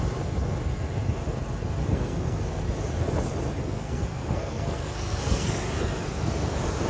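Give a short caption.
Wind buffeting the microphone over a steady low rumble of street traffic, recorded while moving along a busy city street.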